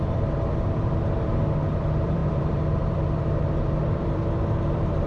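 Peterbilt semi truck's diesel engine running at a steady speed while the truck is under way, heard from inside the cab.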